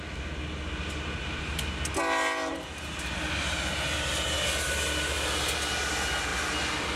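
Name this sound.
freight train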